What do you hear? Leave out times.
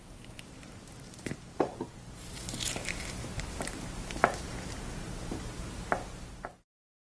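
Metal teaspoon breaking into a soft-baked chocolate fondant in a ceramic dish, with soft squishing as it scoops the molten centre.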